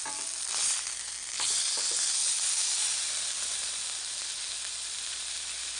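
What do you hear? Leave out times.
Elk steak sizzling steadily as it sears in a hot pan.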